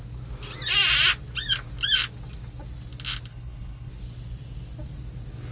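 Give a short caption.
A frog's distress screams.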